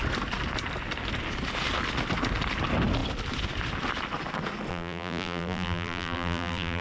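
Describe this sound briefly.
Mountain bike riding fast down a trail: a steady crackling rush of tyre and trail noise, broken by many small knocks and rattles.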